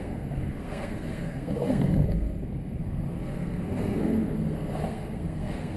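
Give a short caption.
Steady road and engine noise of a car driving at speed, heard from inside the cabin, with a low rumble from the tyres.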